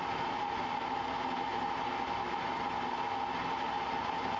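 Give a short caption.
Small manual metal lathe running at a steady speed, its drive making an unchanging whine at one pitch over a mechanical hum.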